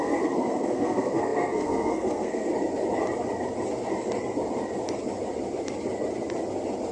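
Steady running noise of a KRL electric commuter train, heard from inside the carriage, with a faint high steady whine over it and a few light clicks in the second half.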